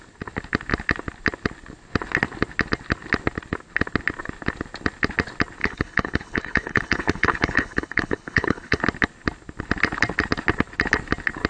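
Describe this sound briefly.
Mountain bike riding fast over gravel and rough ground: a dense, uneven rattle of clicks and knocks from the bike and its tyres, with a low rumble under it.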